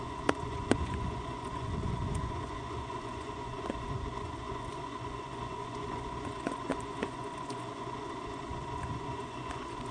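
Outdoor ambience of wind rumble on the microphone, with a steady faint high whine and a few sharp clicks, the loudest two about a second in.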